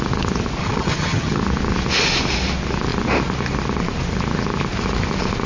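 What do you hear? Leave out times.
A cat purring, faint and steady.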